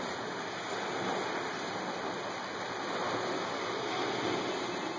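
Ocean surf breaking and washing on a sandy shore, a steady rushing sound.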